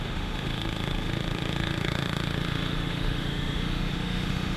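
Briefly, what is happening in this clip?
Honda FourTrax 420 ATV's single-cylinder four-stroke engine running steadily at a cruising pace on sand.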